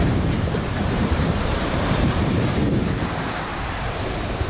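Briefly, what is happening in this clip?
Small surf breaking and washing up a sandy shore, a continuous rush that swells and eases, with wind buffeting the microphone.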